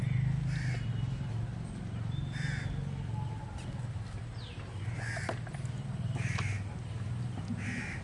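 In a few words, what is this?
crow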